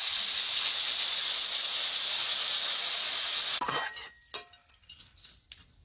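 Tamarind water poured into a hot metal wok of fried small fish, sizzling loudly in the oil; the sizzle cuts off about three and a half seconds in. After that a metal spatula clinks and scrapes against the wok a few times as the fish are stirred.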